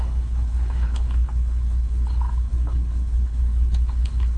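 Steady low hum, with a few faint, separate clicks from buttons being pressed on an automated phoropter's control panel.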